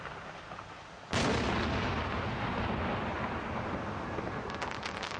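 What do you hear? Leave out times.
Large 10- to 12-inch aerial firework shells.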